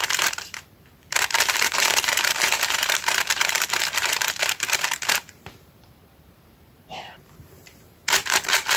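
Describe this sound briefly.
GAN 3x3 speedcube being turned fast by hand: rapid runs of plastic clicking from the layers snapping round, in three long spells with short breaks between.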